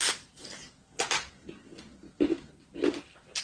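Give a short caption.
Close-miked eating sounds: wet chewing, lip smacks and sucking as a man bites chicken from pepper soup and licks his fingers, in irregular clusters of sharp smacks.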